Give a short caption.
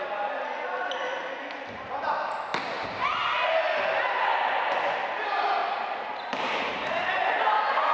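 Indoor volleyball being played: the ball is struck several times with sharp slaps, amid shouting voices of players and spectators.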